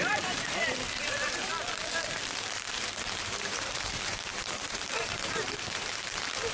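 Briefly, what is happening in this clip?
Rain falling on umbrellas, many short drop clicks over a steady hiss.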